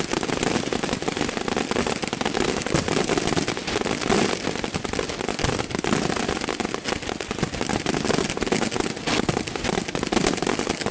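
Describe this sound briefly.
Aerial fireworks display.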